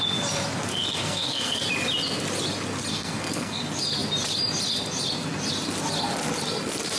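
Small birds chirping: a run of short, high chirps, some stepping down in pitch, over a steady background hiss.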